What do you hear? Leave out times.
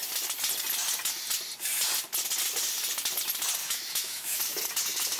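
Automated machine with pneumatic actuators running: fast, irregular clicking and clattering of its metal parts over a steady hiss.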